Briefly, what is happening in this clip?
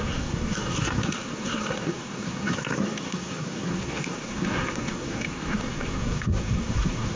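Shallow seawater splashing and sloshing as a small hooked fish is worked in and lifted out by hand.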